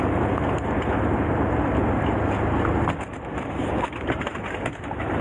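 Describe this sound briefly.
Steady low rumble of the fishing boat's engine with wind on the microphone.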